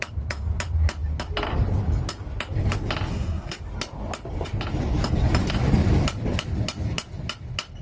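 Hand hammer forging a red-hot piece of broken chainsaw blade on a small steel post anvil: sharp, even blows at about four a second. A rushing noise swells and fades under the blows in the middle.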